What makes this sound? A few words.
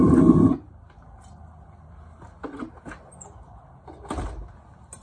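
roar and clinks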